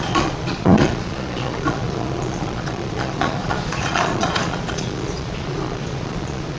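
Light, scattered taps and clicks of a plastic novelty straw batted by a cat's paws against wooden floorboards. There is a louder knock about half a second in and a flurry of taps around three to four seconds in, over a faint steady low hum.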